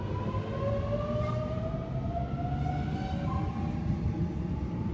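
Sydney Trains double-deck electric train pulling away from the platform: its traction motors give a whine that rises slowly in pitch as it gathers speed, over a steady low rumble of the wheels on the rails.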